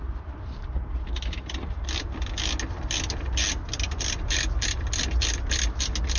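Hand ratchet with a 10 mm socket clicking in quick repeated strokes, about three to four a second, as it loosens a car battery terminal nut; the clicking starts about one and a half seconds in.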